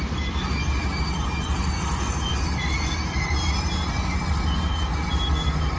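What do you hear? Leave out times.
Freight train rolling past, its wheels squealing on the rails.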